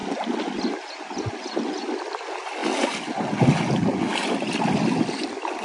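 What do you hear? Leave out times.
Water sloshing and splashing around a man's legs as he wades through shallow lake water, with gusts of wind buffeting the microphone.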